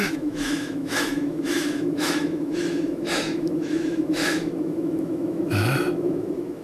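An enraged old man breathing hard in quick, heavy huffs, about two a second, then a short grunt with a rising pitch near the end. A steady low hum runs underneath.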